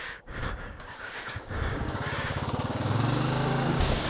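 Royal Enfield Himalayan's single-cylinder engine pulling unevenly at low revs on a rough trail, then revving up and holding a steady, higher note from about halfway. Near the end there is a sudden loud rush of noise.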